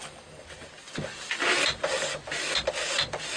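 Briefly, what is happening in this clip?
Knife blade cutting repeatedly through thick natural-fibre rope in a rope-cutting test rig: clusters of crisp scraping, crunching strokes as the fibres are sliced, with short pauses between runs of cuts.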